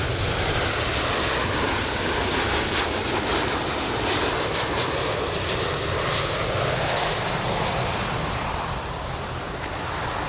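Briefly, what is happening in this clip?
Boeing 737-800 business jet's twin turbofan engines on final approach to landing.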